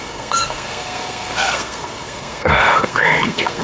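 A man's brief wordless vocal sound, the loudest thing here, about two-thirds of the way in, after two short faint beeping tones.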